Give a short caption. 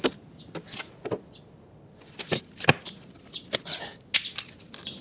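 Light, irregular clicks and knocks as a window frame is shifted and shimmed in its rough opening.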